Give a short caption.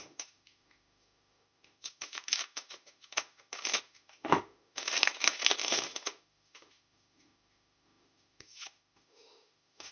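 Foil Weiß Schwarz trading-card booster pack being opened.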